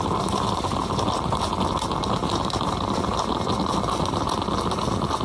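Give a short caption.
Stainless steel moka pot heating on an electric coil burner: a steady hiss with a faint high tone that creeps slightly up in pitch as the water boils and the coffee starts rising into the upper chamber.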